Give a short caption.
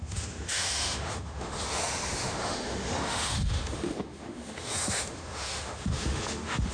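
A pony sniffing and blowing breath right at the phone's microphone, with a few bumps and knocks as its muzzle nudges the phone.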